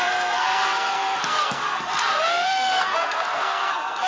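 A small crowd screaming and cheering in excitement, several voices holding long high shouts at once.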